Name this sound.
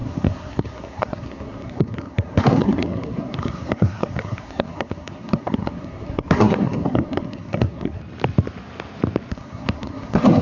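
fireworks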